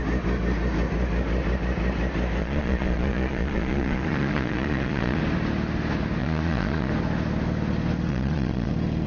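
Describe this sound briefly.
2007 Suzuki GSX-R750's 750cc inline-four engine, fitted with a Two Brothers Racing aftermarket exhaust, starting up and idling steadily.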